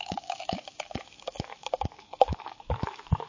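Liquid glugging and plopping: a quick, irregular run of sharp drips and plops that dies away near the end.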